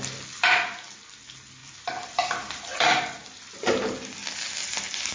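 Green chillies, grated ginger and curry leaves frying in hot oil in a small steel kadai, a steady crackling sizzle with several louder swells: the tempering (tadka) for curd rice.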